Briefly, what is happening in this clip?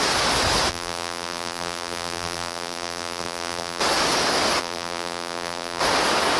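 Steady rush of flowing water from a mountain river, with a high, pulsing buzz above it.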